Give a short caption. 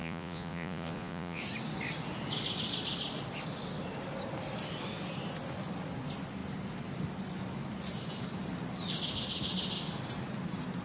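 Birdsong: short, sharp high chirps and a buzzy trilled phrase.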